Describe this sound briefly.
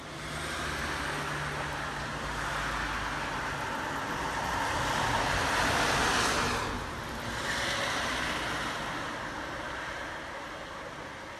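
Road traffic passing.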